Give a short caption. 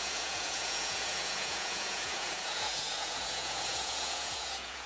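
Handheld electric marble cutter cutting into a brick wall, a steady harsh cutting noise.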